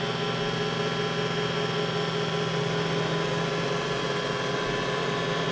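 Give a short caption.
iRobot Roomba i4 robot vacuum running as it drives back to its dock.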